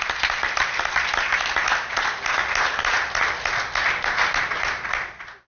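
Audience applauding: many hands clapping, with a few louder single claps standing out in the second half. It cuts off suddenly about five and a half seconds in.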